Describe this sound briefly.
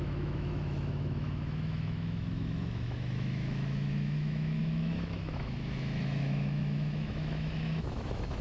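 Motorcycle engine running while being ridden.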